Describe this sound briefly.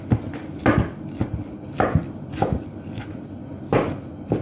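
Chef's knife chopping chanterelle mushrooms on a wooden cutting board.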